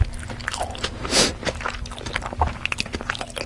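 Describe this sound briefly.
Close-miked chewing of a peeled hard-boiled egg: a steady stream of irregular mouth clicks and biting sounds.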